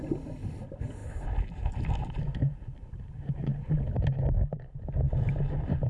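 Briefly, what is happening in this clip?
Underwater scuba diver's breathing through a regulator: long rumbling bursts of exhaled bubbles that come and go, with short hisses of inhalation in between.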